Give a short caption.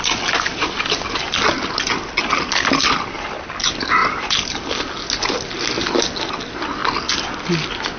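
Close-miked eating sounds: chewing and lip smacks, with many short irregular clicks, as two people eat chicken biryani and grilled chicken with their hands.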